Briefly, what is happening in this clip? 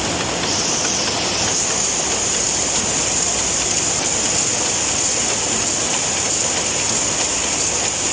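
Screw-production machinery running steadily: a vibratory bowl feeder rattling a mass of steel screws.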